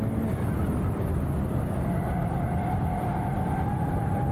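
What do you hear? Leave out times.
Honda Civic Type R's turbocharged 2.0-litre four-cylinder heard from inside the cabin on track. The engine note rises in pitch several times and drops back between pulls, over steady road and wind noise.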